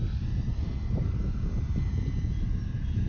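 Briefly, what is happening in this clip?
E-flite Turbo Timber radio-control plane's electric motor and propeller whining as it flies past.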